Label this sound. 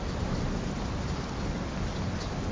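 thunderstorm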